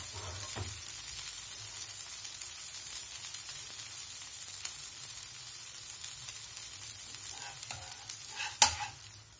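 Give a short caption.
Wheat-flour dosa sizzling steadily on a hot dosa tawa as it browns and turns crisp.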